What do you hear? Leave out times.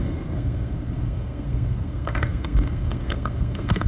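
Plastic Blu-ray cases being handled: a few light clicks and taps as cases are picked up, set down and turned over.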